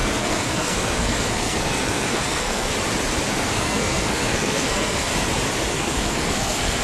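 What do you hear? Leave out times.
Rushing water of a waterfall and the cascading rocky stream below it, a steady, unbroken rush of white water.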